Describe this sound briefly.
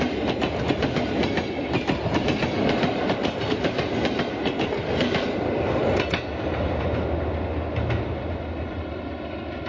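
GM diesel locomotive 64-1363-2 sounding its horn in long chords.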